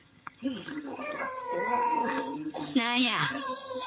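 Baby vocalizing: a long drawn-out babble, then a loud, high squeal falling in pitch about three seconds in.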